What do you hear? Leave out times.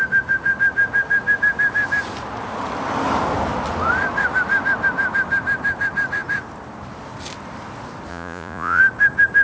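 A man whistling to call his flock of pigeons home.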